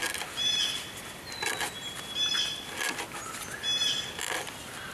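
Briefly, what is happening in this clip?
Blue jay calling.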